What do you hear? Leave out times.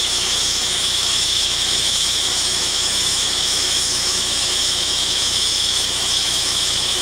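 F-15 fighter's jet engines running on the ground.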